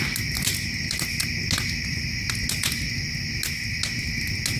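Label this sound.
wood fire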